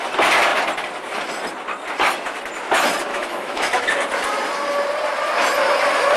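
Freight wagons loaded with rails rolling past, their wheels clattering over rail joints with several sharp clacks. A steady tone sets in about four and a half seconds in and grows toward the end.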